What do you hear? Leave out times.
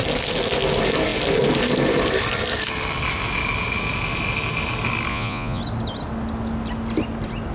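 3D-printed centrifugal water pump driven by a 775 DC motor, churning water and shooting a jet that splashes across gravel.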